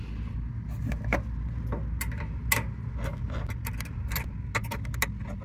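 Irregular small metallic clicks and clinks of a wrench and nut as a battery cable's ring terminal is fastened onto an electric starter's terminal stud, over a steady low hum.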